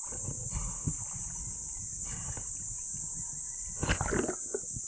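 Underwater sound recorded by an action camera during a spearfishing dive: a steady high hiss over low, irregular rumbling, with a louder brief rush of noise about four seconds in.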